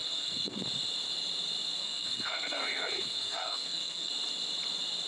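Steady chorus of night insects, crickets trilling in a continuous high drone. Faint brief rustling noises about two and a half to three and a half seconds in.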